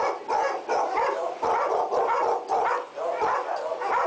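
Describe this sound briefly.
Many shelter dogs in chain-link kennel runs barking over one another, a loud continuous din of overlapping barks and yips with no break.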